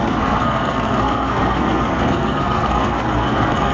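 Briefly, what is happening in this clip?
A giant P&H wheel loader with a LeTourneau bucket runs its engine as it lowers its bucket.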